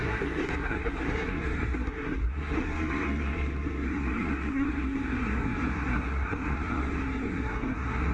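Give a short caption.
Sport motorcycle engine on a track lap, heard from an onboard camera.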